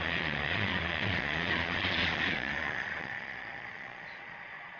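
Avanti West Coast Class 390 Pendolino electric train rushing past at speed, its wheels giving a regular clatter about three times a second. The noise fades away over the second half as the train leaves.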